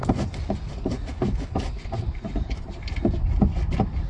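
Light, irregular clicks and ticks as fingers spin out the CVT drain plug on a 2015 Honda CR-V, just before the transmission fluid starts to drain, over a low steady rumble.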